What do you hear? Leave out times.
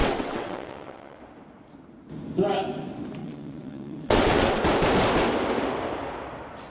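Carbines fired by a line of shooters on an indoor range: rapid, overlapping shots that ring on in the hall's echo. Long strings of fire come early.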